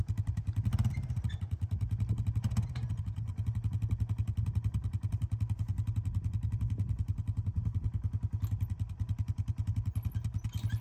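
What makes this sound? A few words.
ATV engine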